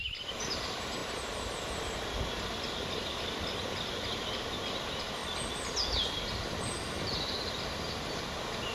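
Steady rush of water pouring through the spillway gates of a river lock and dam, with a few short bird chirps above it.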